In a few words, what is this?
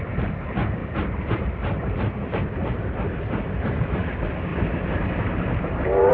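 train bell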